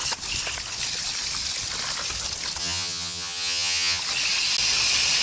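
Garden-hose spray nozzle jetting water against a heat pump's condenser coil: a steady hiss and splatter of spray that grows louder about two-thirds of the way through.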